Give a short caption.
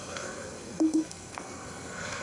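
Beer pouring from a can into a glass in a thin stream, fizzing as the foam head builds.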